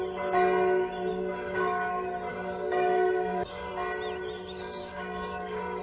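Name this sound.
church bell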